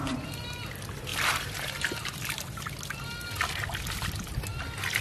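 Shallow water splashing and dribbling as a wet cast net is handled and fish are picked out of it, with a brief louder splash about one and a half seconds in.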